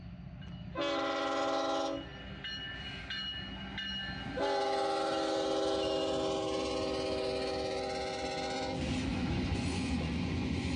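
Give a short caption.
Union Pacific diesel freight locomotive horn sounding a series of blasts, long ones with a shorter one between, over the growing rumble of the approaching engines.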